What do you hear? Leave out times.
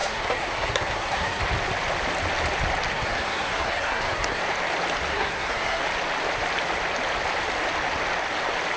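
River water flowing steadily.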